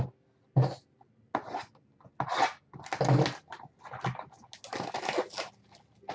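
Plastic shrink wrap being torn and crinkled off a sealed trading-card hobby box, in irregular rustling bursts.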